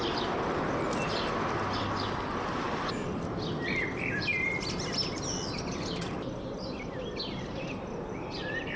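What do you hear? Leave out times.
A cleaver chopping cucumber on a wooden cutting board.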